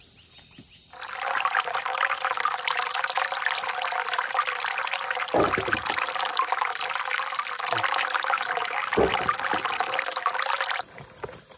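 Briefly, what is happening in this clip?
Several heavy thuds as a felled log is rolled and set down on the forest floor, over a steady high drone of insects.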